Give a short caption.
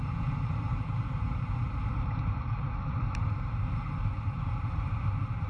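Wind buffeting the microphone of a bicycle-mounted action camera on a fast road-bike descent: a loud, steady low rumble.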